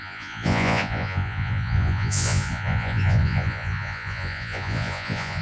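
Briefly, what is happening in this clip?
Toyota forklift running and manoeuvring, its engine rumbling unevenly.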